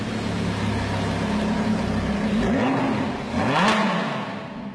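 Lamborghini Huracán's V10 idling, then revved twice, its pitch rising and falling, the louder rev about four seconds in, before the sound fades as the car pulls away.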